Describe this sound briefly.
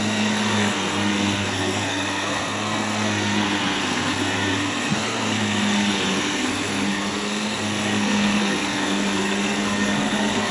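Shark NV380 Navigator Lift-Away upright vacuum cleaner running on carpet as it is pushed back and forth: a steady motor hum and rush of suction, swelling and easing slightly with each stroke.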